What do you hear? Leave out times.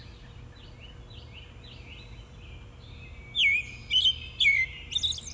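Small birds chirping at dusk: bursts of quick, downward-sweeping chirps with quieter pauses between them.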